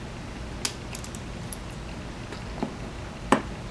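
A few faint, sharp clicks and taps from handling the iPhone 4S logic board as it is lifted out of the phone's housing and laid down, the loudest click near the end.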